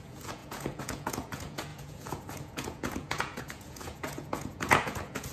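A stack of handwritten card-stock cards leafed through by hand: irregular light clicks and flicks as the cards slip past each other, with a sharper snap about five seconds in.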